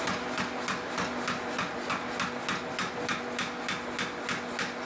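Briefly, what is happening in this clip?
Belt-driven mechanical power hammer pounding a red-hot steel billet on its anvil.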